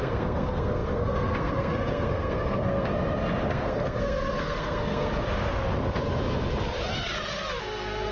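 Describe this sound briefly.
FPV drone's motors and propellers whining in flight, the pitch rising and falling with the throttle.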